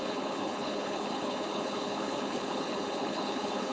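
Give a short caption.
DC TIG welding arc laying a fillet bead on carbon steel, powered by a Vector Welding TW230 inverter TIG welder: a steady, even hiss.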